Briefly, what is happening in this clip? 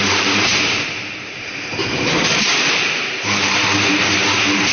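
Automatic double-cross-wire mesh welding machine running through its production cycle.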